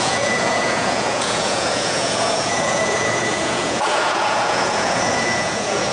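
High-pitched whine of 1/12-scale electric RC cars' brushless motors and gearing as they race on carpet, over a steady hall noise. A sudden loud noise about three and a half seconds in fades over about a second.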